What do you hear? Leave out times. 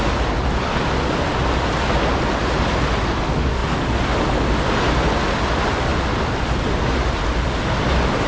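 A moving ferry's steady low engine drone under water rushing past the hull. Wind buffets the microphone throughout.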